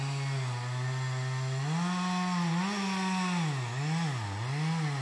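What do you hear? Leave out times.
Chainsaw running and cutting into a large beech, its engine pitch holding steady for stretches and repeatedly rising and dipping as the throttle and load change.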